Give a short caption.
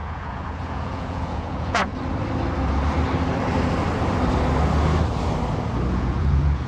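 Highway traffic passing.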